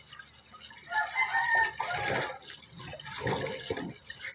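A rooster crows once, about a second in, over irregular splashing of water being handled by hand.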